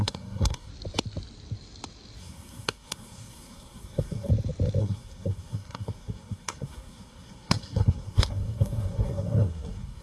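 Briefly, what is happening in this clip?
Split-wood campfire crackling with sharp scattered pops. Three spells of low rumbling wind buffet the microphone and are the loudest sound.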